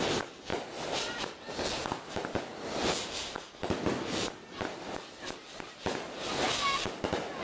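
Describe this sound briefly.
Consumer aerial fireworks bursting overhead.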